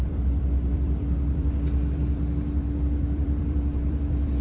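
Airport apron bus driving, heard from inside the cabin: a steady low engine and road rumble with a constant hum over it.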